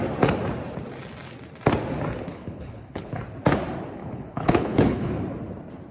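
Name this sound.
fireworks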